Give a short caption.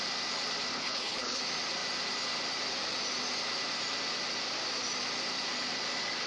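Cummins ISB 07 6.7-litre straight-six diesel running at raised idle during a parked regeneration of its diesel particulate filter, with a steady high-pitched turbocharger whine over the engine and exhaust noise.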